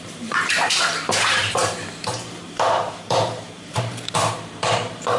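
Water splashing in a bath basin during a toddler's hair wash: a run of about nine short splashes starting about half a second in, the loudest near the start and around the middle.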